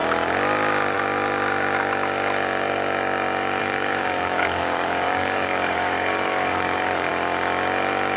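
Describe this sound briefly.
Stihl chainsaw cutting through a reclaimed barn-wood beam at steady throttle, the chain eased through without forcing.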